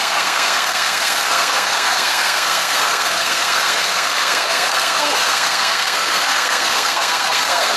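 Kubota ARN460 combine harvester running steadily while standing still, its engine and machinery giving an even, unbroken mechanical noise.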